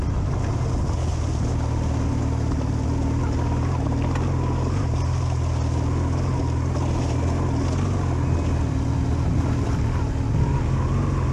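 Onboard adventure motorcycle engine running at a steady cruise, with wind rush over the microphone.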